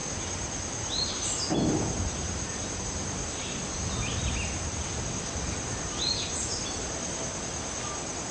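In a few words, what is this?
insects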